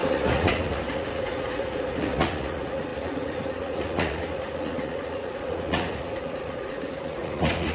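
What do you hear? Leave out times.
Gear hobbing machine cutting a helical gear.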